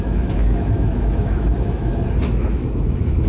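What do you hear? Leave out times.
Chiba Urban Monorail Type 0 suspended monorail car running along the track, heard from inside the passenger cabin.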